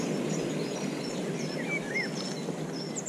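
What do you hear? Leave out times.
Small birds chirping with many short, repeated high notes, and now and then a lower chirp, over a steady low rush of riverside ambience.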